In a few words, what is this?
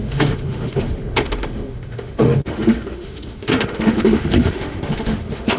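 boat deck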